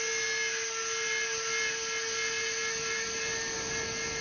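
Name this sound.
CNC router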